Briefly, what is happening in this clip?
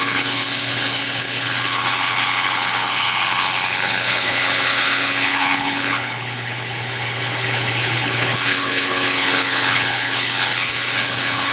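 Bench spindle moulder (table shaper) running with a steady hum while its bearing-guided cutter shapes the edges of a solid-wood door panel. The rough cutting noise comes and goes in several passes as each edge is fed past the cutter.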